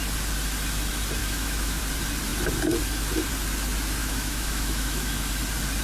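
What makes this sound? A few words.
background rumble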